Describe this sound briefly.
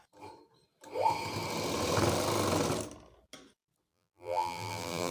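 Sewing machine stitching a seam through cotton fabric in three short runs with pauses between. Each of the later two runs starts with a quick rising whine as the machine gets up to speed.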